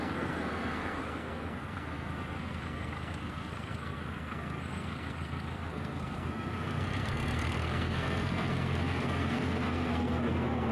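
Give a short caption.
A 1947 Cessna 140's small flat-four piston engine and propeller running at low taxi power as the taildragger rolls along the runway.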